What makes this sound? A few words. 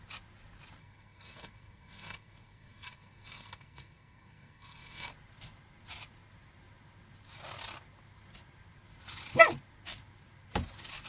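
vegetable peeler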